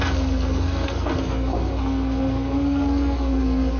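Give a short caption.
Caterpillar 325F hydraulic excavator running steadily as a low drone while tearing into a wood-frame house.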